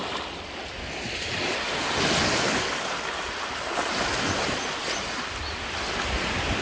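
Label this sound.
sea waves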